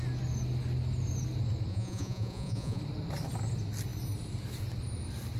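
Fire engine's diesel engine idling, a steady low hum.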